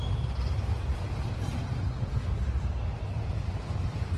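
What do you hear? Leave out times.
A train running past: a steady low rumble.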